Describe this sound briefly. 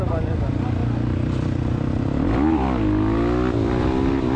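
Dirt bike engine running under way, the revs climbing in rising sweeps through the gears and settling back between them, heard close from the rider's own bike.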